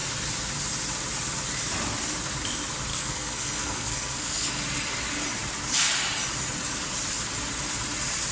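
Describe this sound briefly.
Gas-fired tilting crucible aluminum melting furnace running as it slowly tilts on its hydraulic cylinders: a loud, steady industrial noise with a constant hum.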